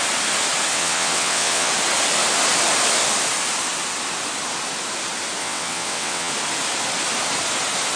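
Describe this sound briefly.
Ocean surf breaking and washing up a sandy beach: a continuous rush of water that swells and eases as each wave comes in.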